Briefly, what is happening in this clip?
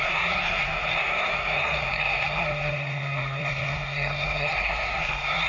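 Sport motorcycle's inline-four engine under way, its note rising and falling as the throttle opens and closes through a run of curves, with wind rushing over the microphone.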